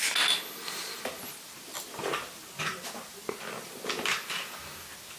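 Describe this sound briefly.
Small hard-plastic Kinder Surprise toy parts being handled and fitted together.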